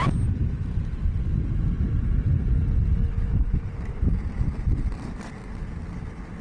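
DIY electric skateboard with a gear drive rolling over asphalt: a steady low rumble of the wheels on the road, with a faint steady whine from the gear drive.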